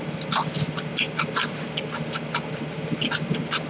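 Chopsticks clicking and scraping against a nonstick frying pan while picking up food, a string of light, irregular taps with a slightly longer scrape about half a second in.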